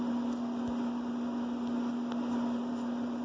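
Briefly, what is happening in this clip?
A steady electrical hum: one unwavering low tone that does not change or stop.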